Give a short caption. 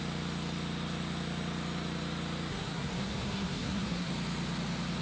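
Wood-Mizer LT15 band sawmill at work: its gasoline engine running steadily under load while the band blade cuts through a log, with the hiss of sawdust thrown from the cut. The sound changes abruptly a few times.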